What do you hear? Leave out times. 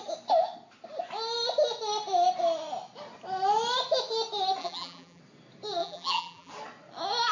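Baby laughing in high-pitched bouts of belly laughter, broken by short breaths.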